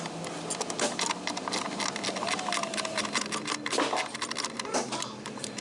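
Hand ratchet clicking in quick runs of strokes as an ignition coil bolt is backed out.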